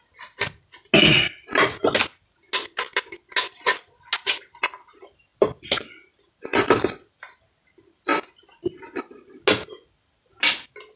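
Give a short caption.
A spoon scraping and knocking inside a blackened rice pot as cooked rice is dug out.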